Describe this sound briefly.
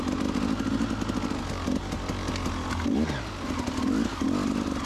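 Husqvarna TE300 300cc carburetted two-stroke enduro bike's engine running under way, heard close up. Its revs rise and fall again and again as the throttle is opened and closed.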